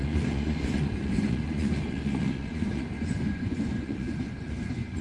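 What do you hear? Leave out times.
Freight train's rail tank wagons rolling past on steel wheels.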